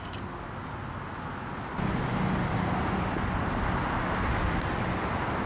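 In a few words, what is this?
ambient noise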